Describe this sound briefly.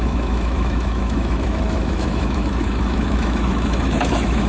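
An old wheel loader's diesel engine runs under load.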